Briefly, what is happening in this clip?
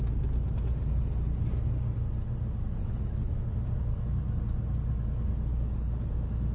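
Mercedes-Benz truck's diesel engine running in the cab, a steady low drone while driving slowly.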